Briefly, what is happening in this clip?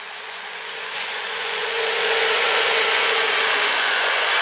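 Passenger train passing close by: an EU07-family electric locomotive hauling PKP Intercity coaches. The rush of wheels on rail grows louder as it approaches and stays loud while the coaches go by.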